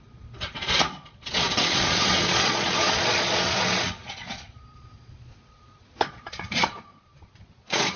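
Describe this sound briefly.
Cordless impact driver on a long socket extension, running nuts down the all-thread rods that tension the bottom of a fabric side panel.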